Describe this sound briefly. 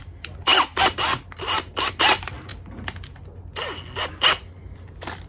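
A few handling clicks and knocks.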